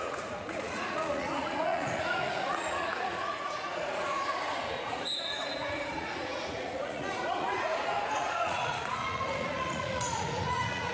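Basketball game in a gym: many spectators' and players' voices shouting and calling over the court, with the basketball bouncing on the hardwood floor. A short, high referee's whistle blast comes about halfway through.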